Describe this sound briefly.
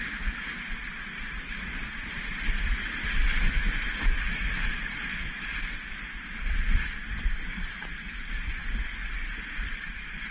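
Close-up rush of river rapids, a steady hiss of whitewater around a kayak.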